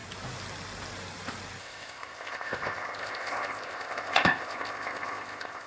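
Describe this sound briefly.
Cleaver chopping on a wooden cutting board.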